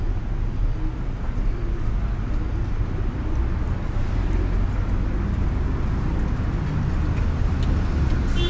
Under Hackney Road Bridge, London, UK - Bridge
Under the bridge carrying the railway . There are traffic lights here and frequent trains above.
Mix Pre 6 II with 2 x Sennheiser MKH 8020s